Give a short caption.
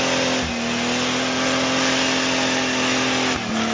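Off-road 4x4's engine revved hard and held at high revs under load climbing a muddy hill.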